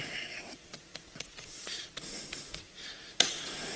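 Light, scattered taps of a small hand tamper compacting damp sand inside a plastic cylinder form, then one sharper knock near the end.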